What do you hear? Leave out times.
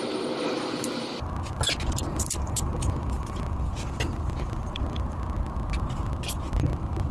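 A few faint, scattered clicks and small taps from handling a dimple lock cylinder as its plug is drawn out of the housing.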